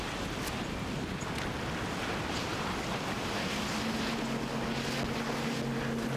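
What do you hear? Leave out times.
Outboard engines of center-console boats running at speed through the inlet, over the wash of waves and spray and wind on the microphone.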